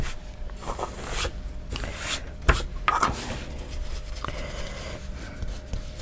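A brush scrubbing over gold leaf on a paper journal page, working it down and brushing off the loose flakes: irregular dry scratching and rubbing strokes.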